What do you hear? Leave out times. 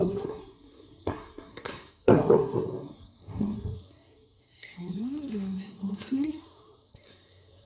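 Indistinct voice sounds that rise and fall in pitch.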